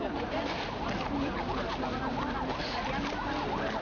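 Fast warbling siren, its pitch sweeping up and down several times a second, over a steady low rumble and voices.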